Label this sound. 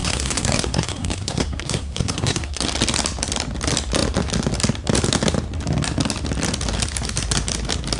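plastic packaging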